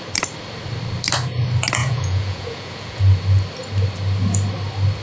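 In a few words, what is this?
computer mouse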